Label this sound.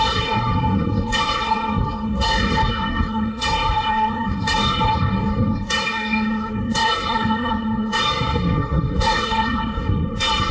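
church bell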